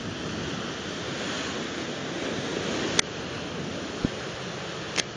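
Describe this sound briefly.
Ocean surf washing up the sand and around a rock, a steady rush that swells and eases as each wave comes in, with a few short sharp clicks.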